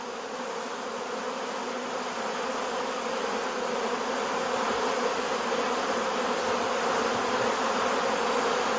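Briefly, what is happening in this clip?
A honeybee swarm pouring out of its hive.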